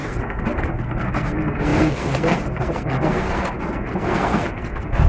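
Blue plastic tarpaulin rustling and crumpling as it is pulled and tucked by hand, with a low rumble of wind on the microphone that swells near the end.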